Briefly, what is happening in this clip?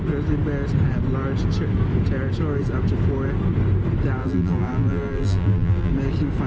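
Steady road and engine noise of a car driving at speed, heard from inside the cabin as a continuous low rumble.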